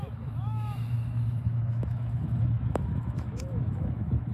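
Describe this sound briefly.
Outdoor soccer-match sound: distant shouts and calls from players and sideline spectators over a steady low rumble, with a few sharp knocks and louder bursts of noise later on.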